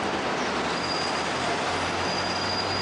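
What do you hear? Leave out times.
Steady downtown street traffic noise, with the low hum of heavy vehicle engines.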